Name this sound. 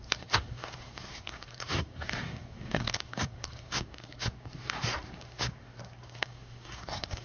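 slime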